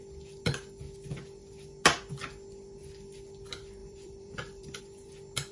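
Metal spoon stirring a wet rice-and-herb stuffing in a bowl, with irregular clinks and scrapes of the spoon against the bowl, the loudest a little past one and a half seconds in. A faint steady hum lies underneath.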